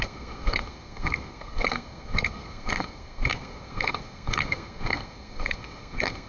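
Footsteps walking along a paved path, a short crunchy step about twice a second in a steady rhythm.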